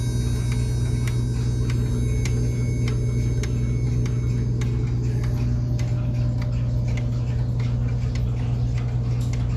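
Howard Miller 'Jennison' triple-chime wall clock's replacement mechanical movement ticking steadily as its pendulum swings, over a steady low hum.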